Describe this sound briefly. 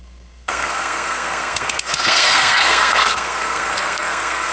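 A faint steady hum.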